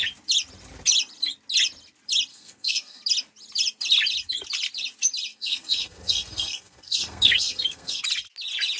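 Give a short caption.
Budgerigars chattering in an aviary: a continuous stream of rapid high chirps and warbles.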